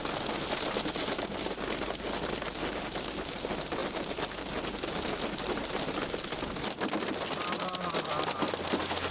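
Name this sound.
hail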